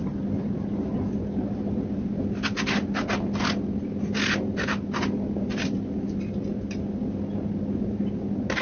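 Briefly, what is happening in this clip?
Small kitchen knife cutting by hand through peeled aubergines and green peppers: faint, irregular crisp cuts and clicks, with a few louder ones. A steady low hum lies underneath.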